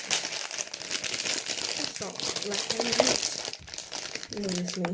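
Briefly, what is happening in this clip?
Plastic sweet wrapper crinkling and tearing as it is pulled open by hand.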